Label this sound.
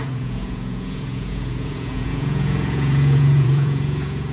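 vehicle engine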